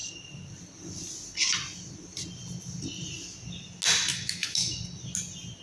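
Light clicks and taps of small plastic paint jars and a plastic paint palette being handled on a table. There is a soft scrape about one and a half seconds in, a sharper click about four seconds in, then a few quick small clicks.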